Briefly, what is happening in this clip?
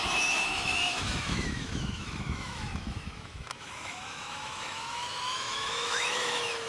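Radio-controlled cars running hard: their motors whine in repeated sweeps, the pitch rising and falling as they accelerate, slow and pass, over a steady low rumble.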